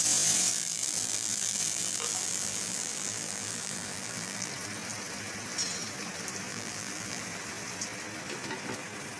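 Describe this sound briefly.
Chopped onion and tomato masala sizzling in hot oil in a pan while being stirred with a spatula.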